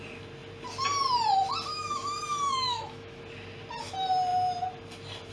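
High-pitched whining: four drawn-out calls, the first two sliding down in pitch and the later ones held level, over a faint steady hum.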